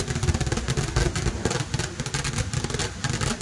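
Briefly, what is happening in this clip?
Temple fireworks barrage: a dense, unbroken run of explosions from ground-fired shells and firecrackers, the bangs following so fast that they merge into one continuous rumble.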